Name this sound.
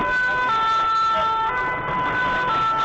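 siren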